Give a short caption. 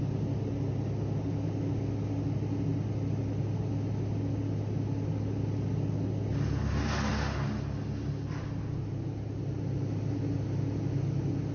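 Steady low drone of shipboard diesel machinery running.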